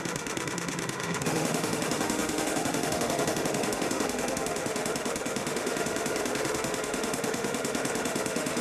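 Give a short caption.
Small model Atkinson cycle gas engine running steadily on spark ignition, a fast even firing beat with mechanical clatter from its valves and linkage.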